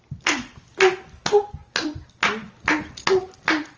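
Hands clapping in a steady rhythm, about two claps a second.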